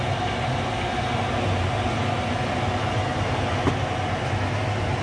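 Steady low rumble, with a light clink about four seconds in.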